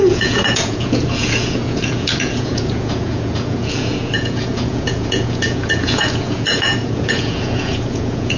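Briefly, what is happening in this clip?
A metal fork clinking and scraping against a dinner plate in scattered light strikes.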